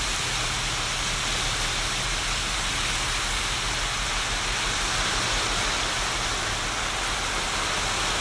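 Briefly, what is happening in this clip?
Small ocean waves washing and breaking onto a sandy beach, a steady wash of surf without distinct crashes, with a steady low hum underneath.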